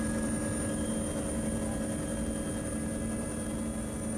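Helicopter heard from on board, its engine and rotor running steady: a constant loud rumble with a thin, steady high whine over it.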